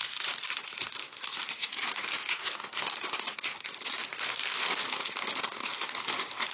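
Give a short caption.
A glossy pink wrapping sheet and plastic snack packets crinkling and crackling as they are handled, folded and crumpled around a bundle of snacks. The rustling runs on with a few brief pauses.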